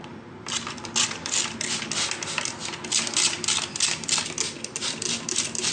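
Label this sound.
spray bottle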